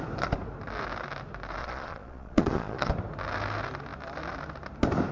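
Large aerial firework shells bursting, three sharp bangs about two and a half seconds apart, each followed by a spell of crackling as the stars break up.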